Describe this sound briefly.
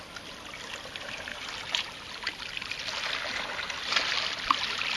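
River water lapping and sloshing against shoreline rocks, with irregular louder surges of splashing.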